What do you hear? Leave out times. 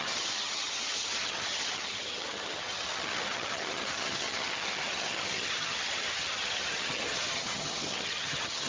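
Shark vacuum running with its upholstery tool on the bare hose, sucking carpet powder and fluff off shag carpet: a loud, steady rush of air.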